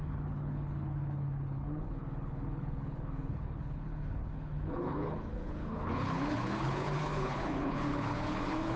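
Chevrolet Camaro SS 6.2-litre V8 with Kooks headers and a Borla ATAK exhaust, heard from inside the cabin. It cruises steadily at first; about two-thirds of the way in the revs climb and the exhaust gets much louder and harsher as the car accelerates hard into a tunnel, with a brief dip partway through the pull.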